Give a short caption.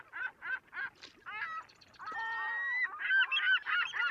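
Gulls calling in runs of quick, repeated, honking notes, with several birds calling over one another at times.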